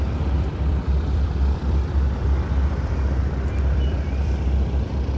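Distant jet aircraft engine noise: a steady, deep rumble, with wind buffeting the microphone.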